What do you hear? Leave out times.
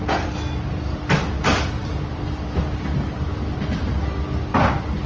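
A few light knocks and clicks of things being handled at a restaurant counter.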